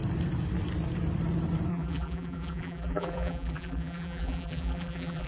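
Banana pieces deep-frying in a large kadai of hot oil, sizzling and crackling steadily while a wire skimmer stirs and lifts them. A low hum fades out about two seconds in.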